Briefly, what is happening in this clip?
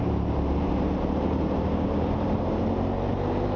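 Motorcycle engine on the move, its revs rising and falling again and again through the bends, over a steady rush of wind.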